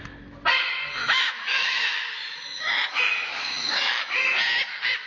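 Parrots squawking: harsh, loud calls one after another, overlapping, starting about half a second in after a brief lull.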